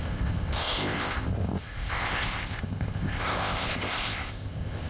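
Wind rumbling steadily on the microphone of a skier's body camera, while the skis hiss over groomed snow in about three swells of a second or so each.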